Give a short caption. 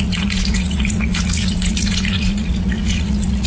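Nitric acid poured in a thin stream from a plastic jug into a shallow plastic tray, splashing and dripping as it fills the tray around a rusty knife blade to soak off the rust. A steady low hum runs underneath.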